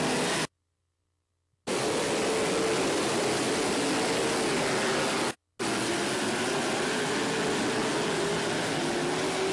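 A field of open-wheel dirt modified race cars running hard around a dirt oval, a dense engine sound whose pitch wavers as the cars pass. The sound cuts out completely for about a second near the start and again briefly a little past midway.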